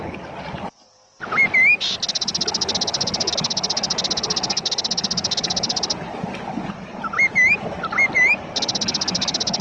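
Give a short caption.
Kaso-kaso bird calling.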